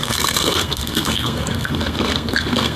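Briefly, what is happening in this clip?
Biting into and chewing a toasted garlic crostini, a quick run of small crunches one after another.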